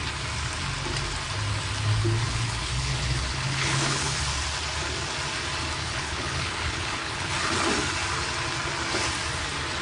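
Cubes of half-ripe mango sizzling in hot coconut oil and spices in a black pan, stirred with a spatula. The stirring strokes make the sizzle swell a few times, about four and eight seconds in.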